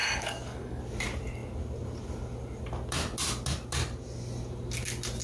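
An egg tapped sharply against a granite countertop about three times to crack the shell, a little past two and a half seconds in, with fainter clicks of eggshell handled over the glass bowl before and after. A low steady hum runs underneath.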